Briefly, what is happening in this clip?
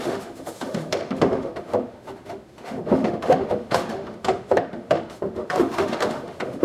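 Metal window regulator scraping, rattling and knocking against the steel inner panel of a Jeep Wrangler door as it is worked in through the lower access hole.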